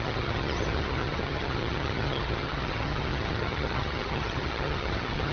太麻里溪, Taimali Township - Stream
On the river bank, Stream sound